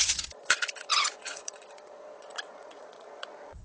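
Segmented metal frame poles of a collapsible Lastolite reflector clicking and clattering as they are handled and fitted together, loudest in the first second or so. After that there is only a faint steady hum and a few light clicks.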